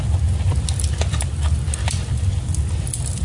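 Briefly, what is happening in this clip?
Paper and scrapbooking materials being handled in journal crafting: scattered small clicks, taps and rustles at an irregular pace, over a steady low hum.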